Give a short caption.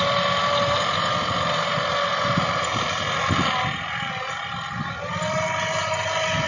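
Diesel tractor engine running steadily under load as it pulls a rotary tiller through dry soil, with a rough low rumble under the engine note.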